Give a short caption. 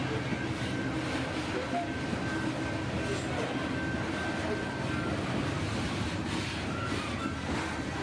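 Freight train of covered hopper cars rolling past close by: a steady, heavy rumble with wheels clicking over the rail joints.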